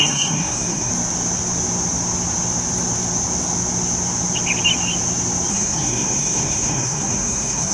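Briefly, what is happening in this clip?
Crickets trilling in one steady, unbroken high note over a steady low hum.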